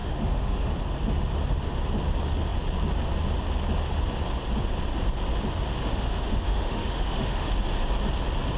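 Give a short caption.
Heavy rain falling on a car's windscreen and roof, heard from inside the cabin, over a steady low rumble of the car driving on a wet road.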